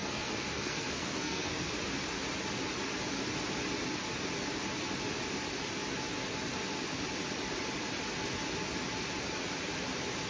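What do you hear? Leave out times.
WashTec SoftCare2 Pro rollover car wash's drying blowers running: a steady, even rush of air with a faint steady whine.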